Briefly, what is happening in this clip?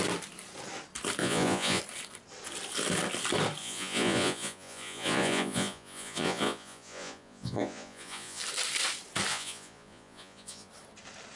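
Biscuits being crushed in a plastic bag with a wooden rolling pin: repeated bursts of crunching biscuit and crinkling plastic, with short pauses between strokes.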